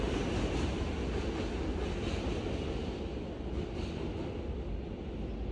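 Steady loud rumble of a moving vehicle that eases off slightly over the seconds.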